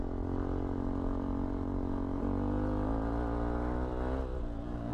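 Hero XPulse 200 motorcycle's single-cylinder engine running under throttle as the bike rides along. Its pitch steps up about halfway, dips briefly near the end, then climbs again.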